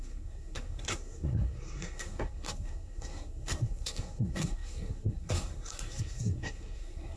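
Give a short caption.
A bison rubbing its head and horns against a car's windshield and body, heard from inside the car.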